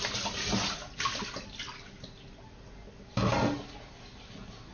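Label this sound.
tap water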